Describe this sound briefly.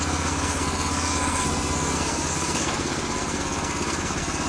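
A small petrol engine running steadily.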